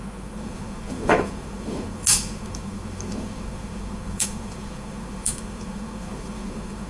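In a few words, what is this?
magnetic balls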